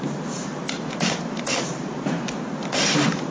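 Cordless drill with a 5/16-inch nut driver tightening the stainless steel clamp screws of a rubber no-hub coupling. It runs in short spurts with clicks, the longest spurt about three seconds in.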